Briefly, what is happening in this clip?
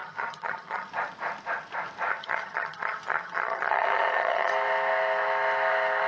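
Steam locomotive sound for the Sn3 model of Rio Grande engine No. 496.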